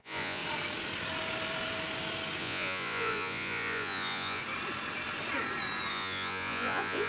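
Electric angle grinder running at high speed, a high-pitched whine that sags in pitch twice as it is pressed into the work at a truck trailer's wheel, then picks back up.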